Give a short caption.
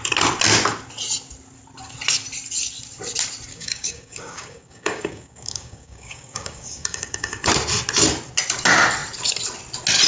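Metal putty knife blade scraping and gouging along a stress crack in a wall, cutting it into a V to take joint compound. It comes as runs of short gritty scraping strokes with pauses between them.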